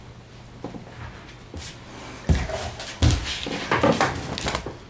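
Two dogs play-wrestling on a rug: quiet at first, then from about halfway a run of scuffles and knocks as they tussle.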